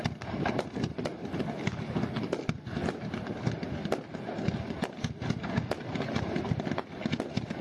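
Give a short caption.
Fireworks display.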